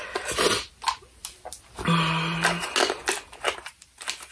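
A person blowing out smoke to cleanse rune pieces: one breathy exhale at the start and a second about two seconds in, with scattered light clicks of the small rune pieces being handled.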